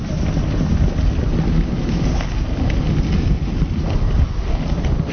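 Heavy wind noise buffeting the microphone, a steady loud rumble, while riding a Ninebot One E+ electric unicycle along a dirt trail.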